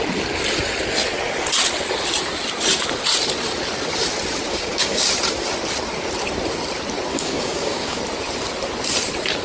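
Steady rushing of a shallow rocky stream, with scattered sharp crackles of dry leaves and twigs being handled and stepped on.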